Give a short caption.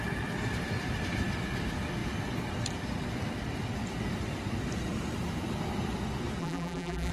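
A passenger train running past on the Northeast Corridor tracks.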